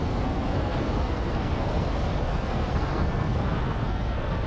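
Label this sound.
wind noise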